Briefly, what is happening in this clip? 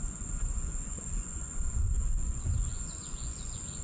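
Insects keeping up a steady, high-pitched drone.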